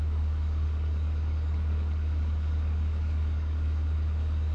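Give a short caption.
Cessna 152's four-cylinder Lycoming O-235 engine and propeller running at a steady setting: a loud, unchanging low drone.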